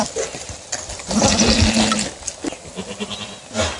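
Goats bleating faintly: a short, high bleat right at the start and a lower, longer bleat about a second in.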